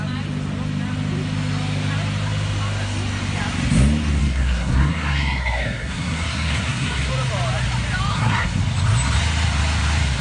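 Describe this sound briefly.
Ford RS Cosworth cars with turbocharged four-cylinder engines running at low speed as they file past one after another.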